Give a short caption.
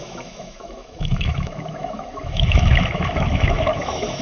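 A diver breathing underwater through a scuba regulator.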